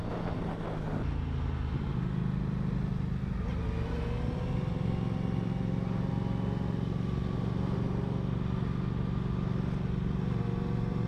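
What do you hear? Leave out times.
Sport-bike engines running at a steady road speed over rushing wind noise.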